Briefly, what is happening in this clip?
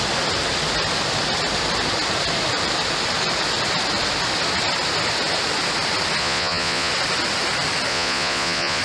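Rocky stream rushing and splashing over boulders in small cascades, a steady, even sound of running water.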